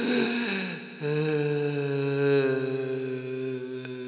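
Low human voices chanting a long, held 'ahm' drone in the manner of a mantra. The sound breaks and wavers in the first second, then settles into one steady note that sinks slightly in pitch.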